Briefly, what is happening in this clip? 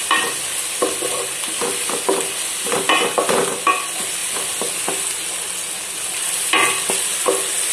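Chopped onions frying with a steady sizzle in a metal pot, while a wooden spoon stirs them and scrapes and knocks against the pot in irregular clicks.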